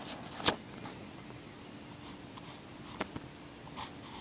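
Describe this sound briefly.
Pencil sketching on paper: faint scratching strokes, broken by occasional sharp clicks, over a faint steady hum.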